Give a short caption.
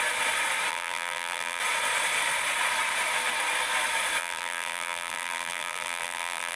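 Band sawmill cutting a teak log: the blade and carriage machinery run with a steady, high-pitched mechanical noise throughout.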